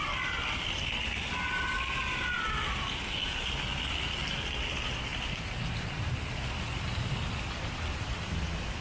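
Fountain water jetting from elephant statues' trunks and splashing into a pool: a steady hiss that fades away about halfway through. A steady low rumble lies under it throughout.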